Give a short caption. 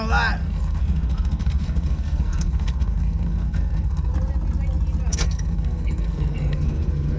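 A car engine running, heard from inside the cabin as a steady low rumble.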